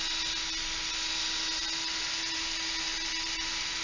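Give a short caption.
Power drill spinning a buffing pad against a plastic motorcycle windscreen.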